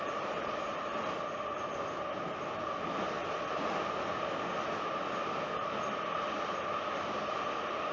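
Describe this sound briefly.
Tbilisi Metro train running between stations, heard from inside the carriage: dense steady running noise with a steady whine on top.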